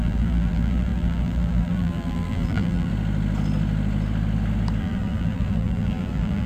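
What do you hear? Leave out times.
2013 Kubota L45 backhoe loader's four-cylinder diesel engine running steadily.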